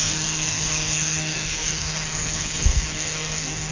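Electric tattoo machine buzzing steadily as it works on a pig's skin.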